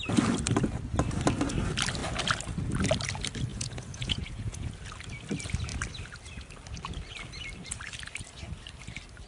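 Water sloshing and splashing in a steel pot as raw potatoes are scrubbed by hand, the potatoes knocking against each other and the pot; louder in the first few seconds, then softer.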